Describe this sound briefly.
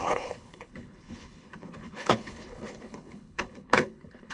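Plastic body panels of a 1/5-scale RC buggy being handled and fitted onto its chassis: scattered clicks and knocks.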